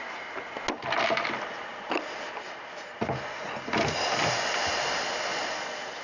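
Knocks and clunks of a Triumph T120's cast-iron twin cylinder barrel block being lifted and handled on wooden blocks with oven mitts: a sharp knock about half a second in, then several lighter knocks, followed by a rustling hiss that fades.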